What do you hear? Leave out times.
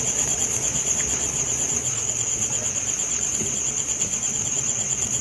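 Crickets trilling steadily in a high, fast-pulsing drone.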